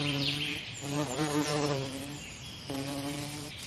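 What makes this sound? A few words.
insect buzz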